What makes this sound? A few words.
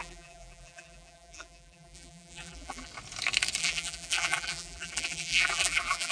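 pouring liquid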